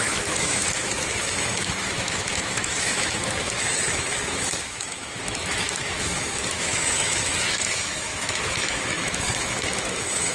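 HO scale model train running close past, its wheels rolling on the rails as a steady rattling hiss with many fine clicks. The sound is briefly quieter about five seconds in.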